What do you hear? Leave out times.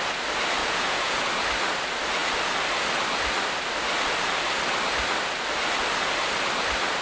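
Steady heavy rain, an even hiss.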